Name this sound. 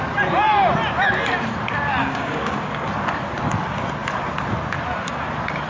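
shouting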